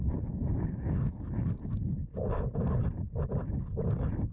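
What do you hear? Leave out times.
Loud rumbling wind noise on a moving camera's microphone.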